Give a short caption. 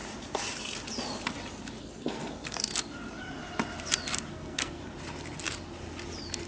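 Dry coconut coir being handled and mixed by hand in a plastic tub, with irregular crackling and rustling. Brief high chirps come and go.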